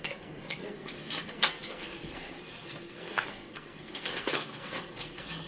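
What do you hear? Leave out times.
Scattered light clicks and clinks of small metal tools and parts being handled on a repair workbench.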